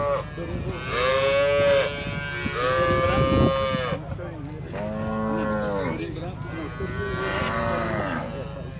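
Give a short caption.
A pen full of cattle and calves mooing and bawling, many overlapping calls one after another with hardly a pause.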